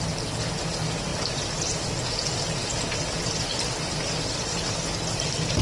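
Mutton pieces frying in oil in a pan on a gas stove, a steady sizzle as the raw meat browns. One sharp knock about five and a half seconds in.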